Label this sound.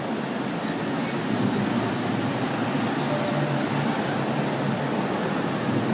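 streetcar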